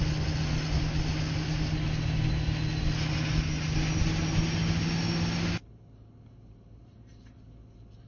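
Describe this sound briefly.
Armoured military vehicle's engine running steadily while under way, a loud even drone heard from on top of the vehicle.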